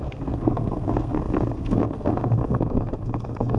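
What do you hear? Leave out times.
Mountain bike rolling downhill on a rough dirt trail: a steady rumble of knobby tyres over the ground, broken by frequent small rattles and knocks from the bike.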